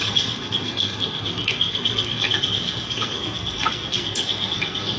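Spoon pressing and scraping thick chicken gravy through a plastic mesh strainer into a steel pot. Faint wet scraping with a few light clicks, over a steady high-pitched hiss.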